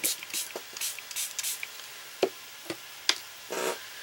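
Hand spray bottle spritzing clean water onto palette paper: a quick series of short hissing sprays through the first two seconds. A sharp tap about two and a half seconds in, the loudest moment, and a lighter click shortly after.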